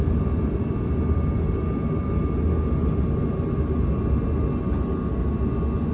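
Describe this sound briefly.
Cabin noise of a Bombardier CRJ-200's rear-mounted General Electric CF34 turbofans on final approach.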